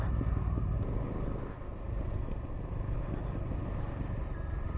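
Motorcycle engine running as the bike rides slowly across open dirt ground, heard from the rider's seat as a steady low rumble that dips briefly a little under two seconds in.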